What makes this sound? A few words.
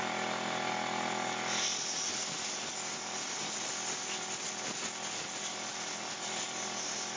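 motor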